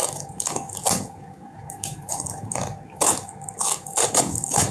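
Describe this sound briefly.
Hobby knife slicing and scraping through plastic packing tape and the cardboard of a small parcel. Irregular sharp clicks and crackles come as the blade catches and the tape tears.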